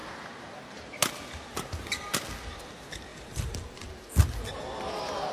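Badminton rally: a string of sharp cracks as rackets strike the shuttlecock, with low thuds of players' footwork on the court floor. The loudest, a hit with a heavy thud, comes about four and a half seconds in.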